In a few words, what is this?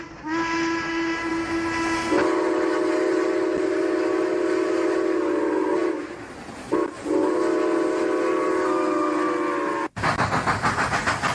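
train whistle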